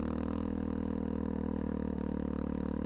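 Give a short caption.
1986 Honda 125cc dirt bike engine running under way.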